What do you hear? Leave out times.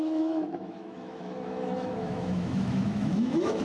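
Lamborghini Aventador's V12 accelerating hard.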